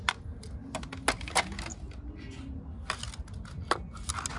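Picture frames clinking and knocking against each other as they are handled and sorted: a handful of sharp, irregular clinks over a low steady background hum.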